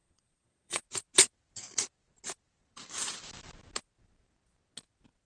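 Craft-knife blade scraping dried ink off coated calligraphy paper, faint: a quick run of short, sharp scratches from about half a second in, then one longer scrape of about a second, and a few more scratches near the end. The blade is thinning and cleaning up the edges of the ink strokes.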